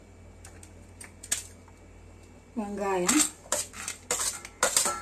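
Steel spoon clinking and scraping against a stainless-steel bowl and plate. There are a few isolated clicks at first, then a quick string of clinks in the second half as chopped onions are scraped off a steel plate into the bowl of peanuts.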